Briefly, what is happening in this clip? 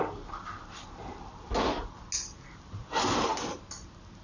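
Light knocks and clicks of kitchen things being handled on a counter.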